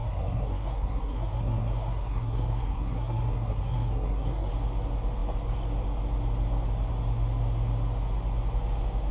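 A steady, low mechanical drone of running machinery, holding level and unchanging throughout.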